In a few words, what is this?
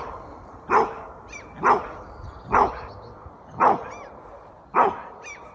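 dog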